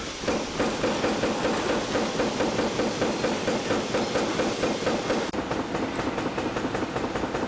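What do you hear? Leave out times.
Hydraulic breaker hammer on a Hitachi Zaxis 490 excavator, pounding concrete in a fast, continuous train of blows over the machine running under load.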